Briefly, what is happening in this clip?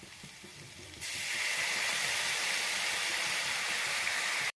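Spiced masala sizzling and frying in a nonstick pan while a spatula stirs it.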